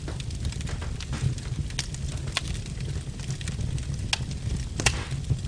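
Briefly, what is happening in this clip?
Log fire crackling, with irregular sharp pops, a handful of them louder than the rest, over a low steady rumble.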